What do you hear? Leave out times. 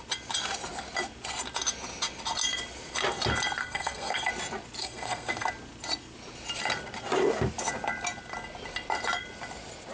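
Hard plastic parts of a dome camera's back box and wall bracket being handled and fitted together, with a cable fed through.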